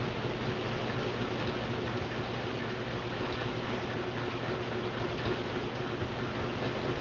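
Steady, even hiss of background noise with a faint low hum underneath; no sudden sounds.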